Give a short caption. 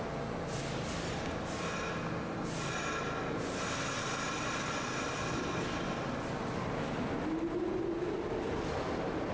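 New York City subway train in an underground station, a loud steady rumble of wheels on rail.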